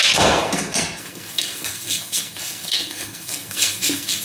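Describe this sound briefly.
Handling noise as a corrugated plastic hose is fitted between a cloth dust bag and a drywall sander: the fabric rustles and the hose and plastic fittings give scattered clicks and knocks.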